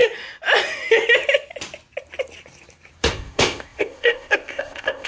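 A person laughing in short bursts, then giggling in quick repeated pulses. Two dull thumps come a little past the middle.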